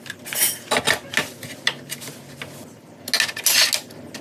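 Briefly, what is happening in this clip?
Light metallic clinks and knocks as an aluminium channel and other metal parts are handled and set down on a plate.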